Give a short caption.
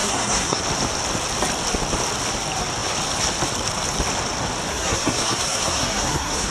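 Wind buffeting the microphone and water rushing past the hulls of a Taipan catamaran sailing at speed: a steady, dense rushing noise.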